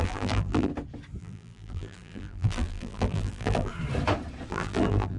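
A landing net being pulled out of a small boat's cabin locker: irregular knocks and clatter as its handle and frame bang against the door and the boat's hull, with loud knocks at the start and about five seconds in.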